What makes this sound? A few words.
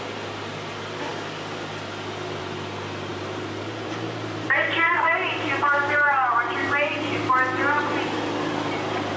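car engine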